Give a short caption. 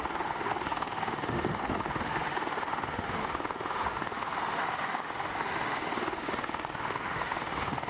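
Eurocopter AS350 B3 helicopter hovering low, its single turboshaft engine and main rotor running steadily, with a thin high turbine whine above the rotor noise.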